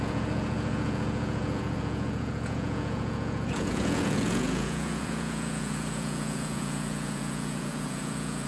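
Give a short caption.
Wood-Mizer portable bandsaw mill's engine running steadily.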